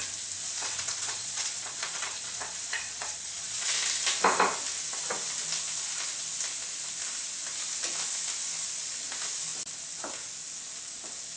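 Small canned sausages, onion and sweet peppers sizzling in oil in a non-stick frying pan as they are lightly sautéed before the eggs go in. A wooden spatula scrapes and taps the pan as it stirs them, with a louder clatter about four and a half seconds in.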